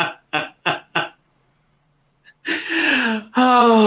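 A man laughing hard in short rhythmic bursts, about four a second, that stop a little over a second in. After a pause, a rasping breath and a long drawn-out voiced sound, falling in pitch, as the laughter winds down.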